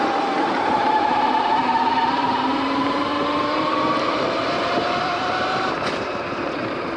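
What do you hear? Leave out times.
Electric bike motor whining while riding on a dirt trail.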